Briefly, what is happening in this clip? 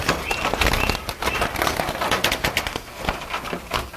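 Wire bird cage rattling and knocking as a hand reaches in to catch a diamond dove, with the birds fluttering their wings inside. A run of irregular clicks and scuffles.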